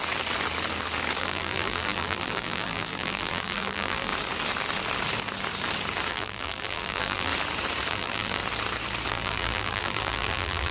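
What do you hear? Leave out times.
Heavy rain falling steadily on a street.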